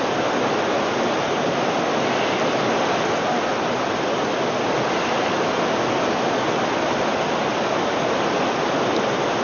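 Heavy rain pouring down, a steady, even rush with no let-up.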